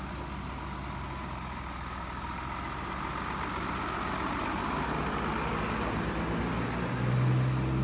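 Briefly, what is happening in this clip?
Fire engine tanker's diesel engine running steadily.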